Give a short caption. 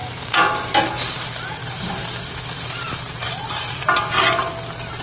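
Corn-tortilla tacos sizzling in fat on a steel flat-top griddle, with a metal spatula scraping across the griddle surface a few times as the tacos are lifted and turned.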